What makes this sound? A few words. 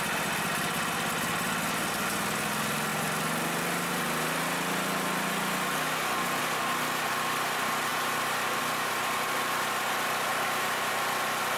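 generator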